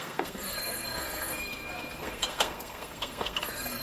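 Telephone ringing: two rings about three seconds apart, each lasting about a second, the first about half a second in and the second near the end, over a low background bustle.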